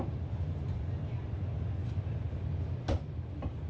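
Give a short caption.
Heavy cleaver chopping roast goose on a thick wooden chopping block: a few sharp, irregularly spaced chops.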